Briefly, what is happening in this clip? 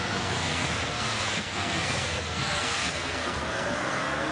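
Several police motorcycle engines revving up and down as the bikes ride past close by, their pitch rising and falling over and over.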